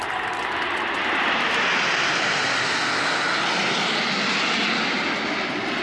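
Jet noise from a nine-plane formation of CT-114 Tutor jets (the Snowbirds) flying overhead, a rushing roar that swells over the first couple of seconds as they pass and then holds steady.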